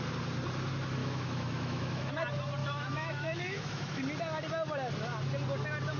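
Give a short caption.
John Deere tractor's diesel engine running steadily as it pulls a puddling implement through a flooded paddy field, a constant low drone, with a man's voice talking over it on and off.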